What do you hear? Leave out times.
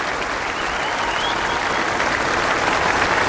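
Audience applauding steadily.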